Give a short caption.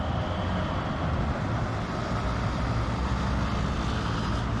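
Tram running on the track.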